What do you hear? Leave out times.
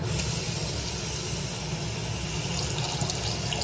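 Toilet flushing.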